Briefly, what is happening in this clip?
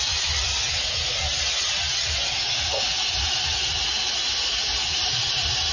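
Gas brazing torch flame hissing steadily while it heats the copper refrigerant pipe joints at a refrigerator compressor.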